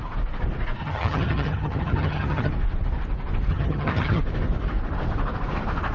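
Two steam tank locomotives, 813 and 7714, working hard together up a steep bank, their exhaust a distant, steady churning. Wind buffets the microphone.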